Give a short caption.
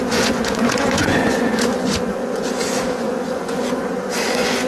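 Honey bees buzzing steadily around the hive, a colony the beekeeper calls restless.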